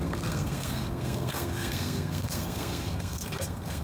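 Rapala fillet knife sliding through a fresh coho salmon's flesh along the backbone, with a few faint crackles as the blade passes over the rib bones.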